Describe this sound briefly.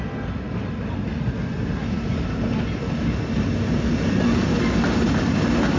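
SBB Re 4/4 I electric locomotive hauling a short freight train of flat wagons past as it departs. Its running rumble grows steadily louder as it approaches.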